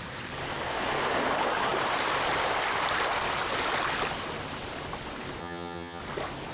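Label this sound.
waves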